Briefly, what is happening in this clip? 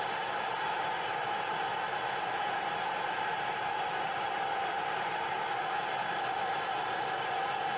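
Hand-held gas torch flame and the steam jets of a homemade copper aeolipile hissing steadily while the aeolipile spins a set of RC helicopter rotors.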